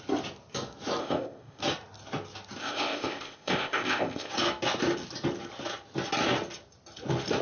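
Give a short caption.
Metal tongs raking and poking through charcoal embers in a steel fire tray: irregular clinks and scraping clatter of coals against metal, in several busy spells with pauses between.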